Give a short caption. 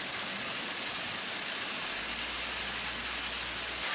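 Heavy track-renewal train at work laying new track: the steady, loud running of its diesel engines and machinery.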